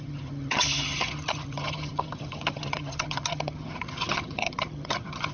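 Knife blade working along a mojarra's backbone on a plastic cutting board: a run of small crackling clicks as it cuts through the rib bones, with a louder rasp about half a second in. A steady low hum underneath.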